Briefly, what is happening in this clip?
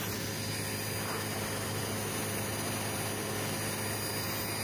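Vacuum cleaner running steadily on carpet, picking up bingo chips and fluff.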